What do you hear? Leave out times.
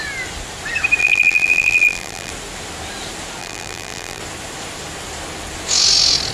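Sirtu bird calling: a short harsh high call, a few sliding whistles.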